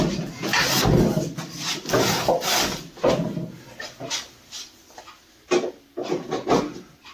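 Handling noises from the Shopsmith headstock and its power cord on the workbench: scattered knocks, bumps and rubbing, the loudest a sharp knock about half a second in.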